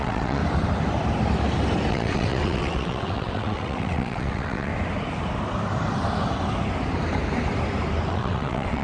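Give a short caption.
Steady road traffic: cars passing one after another on a multi-lane road, each swelling and fading with tyre noise.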